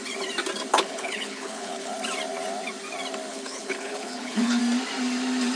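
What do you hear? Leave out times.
A cloth wiping the plastic body of a top-load washing machine, making short squeaks and scattered rubbing clicks over a steady low hum.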